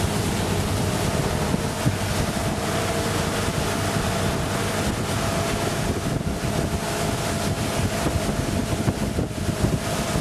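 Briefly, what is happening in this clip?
Motorboat engine running steadily under way, with wind buffeting the microphone and water rushing past the hull.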